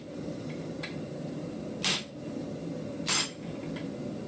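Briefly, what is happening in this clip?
Hand hammer striking a chisel held against red-hot steel to cut a line.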